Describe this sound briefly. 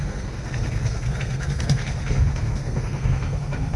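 Wood fire burning inside a tandoor: a steady low rumble with scattered faint crackles.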